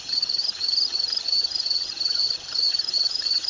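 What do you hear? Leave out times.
Outdoor insect chorus.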